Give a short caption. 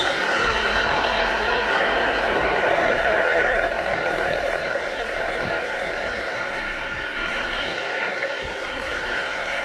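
Woscher 801 12V portable tyre inflator switched on and running steadily, its compressor pumping air into a partly deflated car tyre as the pressure climbs.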